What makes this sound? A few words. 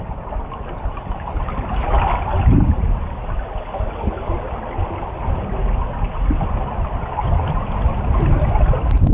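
water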